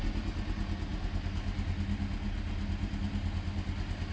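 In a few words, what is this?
motorcycle engine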